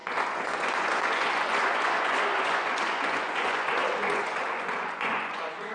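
Audience applauding, starting suddenly and dying away near the end.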